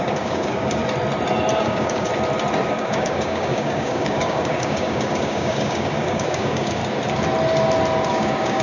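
Model railroad freight cars rolling past on the layout track: a steady rolling rumble of small wheels on rail with fine, rapid clicking, and a faint steady whine underneath.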